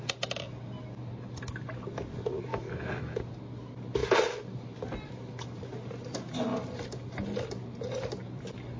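Plastic blender pitcher being handled and loaded with ice: knocks and rattles, with a loud clatter about four seconds in, over a steady low hum of café equipment.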